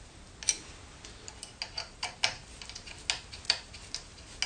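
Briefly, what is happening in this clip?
Light, irregular clicks as a small hex key is turned and reset in the clamp screw of a 3-button handlebar switch housing, tightening it onto the handlebar.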